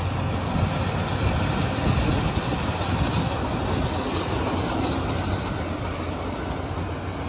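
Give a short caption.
Yanmar YH850 combine harvester running while it cuts and threshes ripe rice: a steady diesel engine and machinery drone.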